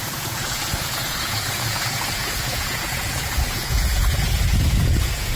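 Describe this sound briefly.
A small rocky creek trickling and burbling steadily over and between boulders.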